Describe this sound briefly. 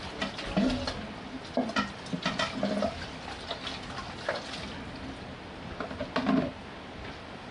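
A metal wok being rinsed under a running tap and handled, with repeated clanks and knocks of the pan against the sink and stove.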